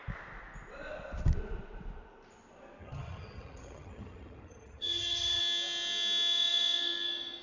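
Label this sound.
buzzer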